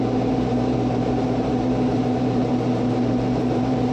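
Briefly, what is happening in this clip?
Continental 2R commercial refrigerator's refrigeration unit running: a steady electric hum from the compressor with the rush of the condenser fan.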